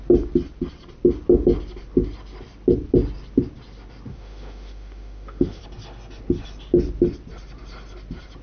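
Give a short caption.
Marker pen writing on a whiteboard.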